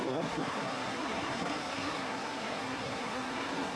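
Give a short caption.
Steady low running of the push tug's diesel engine as it moves a loaded barge, with gusts of wind buffeting the microphone.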